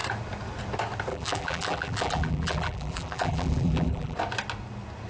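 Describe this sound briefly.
Ratchet wrench clicking in short irregular runs as the nuts holding the recoil starter onto a Subaru EA190V engine's studs are tightened.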